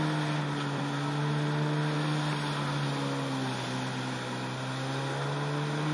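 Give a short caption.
Yamaha SuperJet stand-up jet ski's two-stroke engine running under way, with water rushing under the hull.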